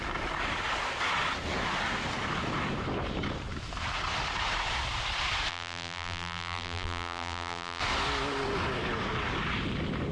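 Wind rushing over the action camera's microphone with skis sliding over snow during a downhill ski run: a steady, loud rumbling rush.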